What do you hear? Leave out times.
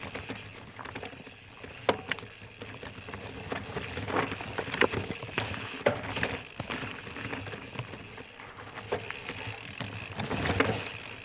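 Nomad LT mountain bike ridden hard down a rough, rocky forest trail: tyres crunching over dirt, rocks and roots, with repeated clattering knocks from the bike. The sound swells and fades in waves, loudest where the bike is closest.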